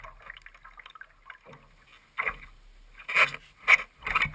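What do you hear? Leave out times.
Lake water splashing and gurgling against the bow of a Laser sailing dinghy under way, heard close from the deck, with many small slaps and clicks.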